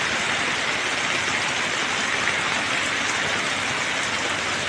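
Heavy rain pouring steadily onto trees and a wet paved road, an even hiss.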